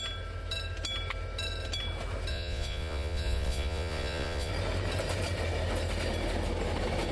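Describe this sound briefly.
Level-crossing warning bell dinging in a fast, even rhythm while a Mugunghwa-ho passenger train hauled by a Korail diesel locomotive passes.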